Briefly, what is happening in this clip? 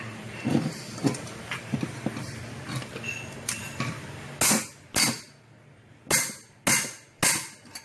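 Hand tools knocking and clinking against the metal housing of a washing machine spin-dryer motor while its brake shaft assembly is pried loose: scattered clicks and scrapes.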